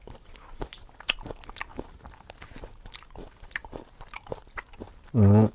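Close-up eating sounds of two people eating soft milk rice pudding with their fingers: a string of small wet lip smacks and chewing clicks. A brief voice sounds near the end.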